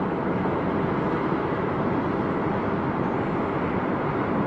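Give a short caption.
Steady, even rumble of heavy open-pit mining machinery: a bucket wheel excavator and the belt conveyors of a spreader boom running.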